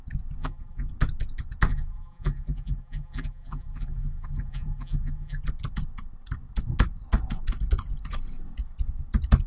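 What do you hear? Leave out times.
Typing on a laptop keyboard: rapid, irregular key clicks.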